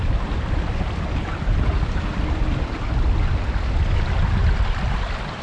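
Wind buffeting an action camera's microphone in an uneven low rumble, over a steady rush of water from a small runnel beside the track.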